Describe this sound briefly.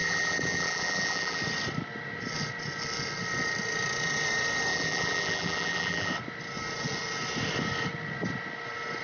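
Wood lathe turning a wooden blank while a hand-held gouge cuts into it: a continuous hiss of shavings peeling off, with a steady high whine underneath. The cut breaks off for a moment many times as the tool is lifted and set back in.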